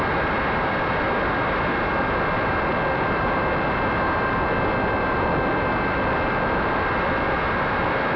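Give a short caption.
Wing-mounted propeller and motor of a radio-controlled model airplane running steadily in flight, a constant whine at unchanging pitch over heavy wind rush on the onboard microphone.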